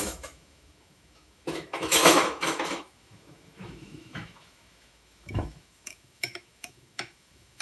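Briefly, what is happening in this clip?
A metal spoon stirring milky coffee in a tall drinking glass, clinking and tapping against the glass in a long irregular run of short clicks.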